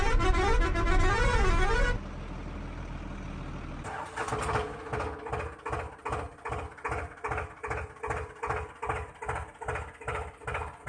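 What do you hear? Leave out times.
Dubbed heavy-truck engine sound running steadily.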